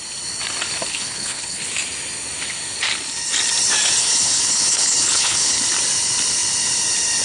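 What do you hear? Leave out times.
Steady chorus of forest insects.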